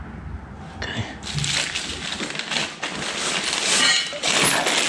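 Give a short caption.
Clear plastic parts bag crinkling while metal bolts and washers are rummaged through and clink together.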